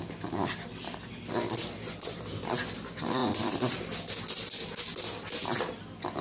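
Small wiry-haired dog playing tug-of-war with a tennis-ball rope toy, making short whining play noises amid scuffling and sharp clicks as it lunges and twists on a wooden floor.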